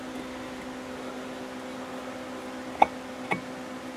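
Two light metal clicks about half a second apart, about three seconds in, as the aluminium turbo front cover is fitted against the centre housing, over a steady low hum.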